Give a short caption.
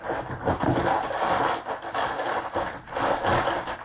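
Things being handled: irregular rustling and scraping in short and longer bouts.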